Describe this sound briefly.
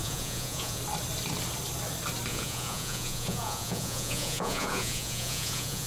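Spray-head faucet running water over a red sea bream on a plastic cutting board as the fish is rinsed. Sharp knocks and clicks cut through the spray.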